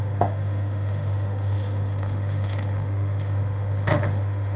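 Milk poured from a small pot into a bowl of vermicelli: a faint, even liquid pouring and dripping, over a steady low hum.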